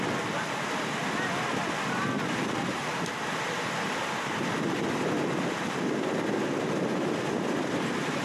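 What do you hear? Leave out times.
Outdoor roadside ambience: wind on the microphone and road noise, with an indistinct murmur of people talking.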